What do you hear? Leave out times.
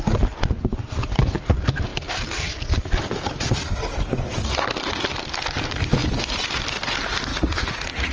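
Handling noise from a handheld camera being moved and fumbled close to its microphone: dense crackling and rustling with many small knocks.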